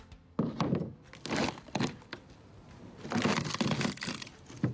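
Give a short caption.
Rotten plywood stringers in a fiberglass boat hull being pried and broken apart with a hand tool.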